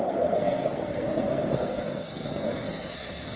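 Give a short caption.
Jet engines of a departing twin-engine airliner climbing away overhead.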